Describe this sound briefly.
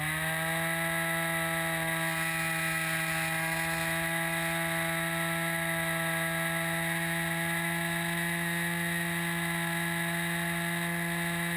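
OS 55 AX two-stroke glow engine and propeller of an RC model aircraft, heard from on board, running at high throttle.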